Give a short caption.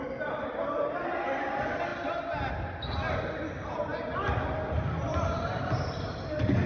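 Basketball bouncing on a hardwood gym floor during play, with players' voices calling out, all echoing in a large gymnasium.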